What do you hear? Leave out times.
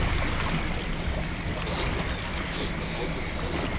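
Twin outboard motors idling, a steady low rumble, with water splashing from a swimmer's strokes close by.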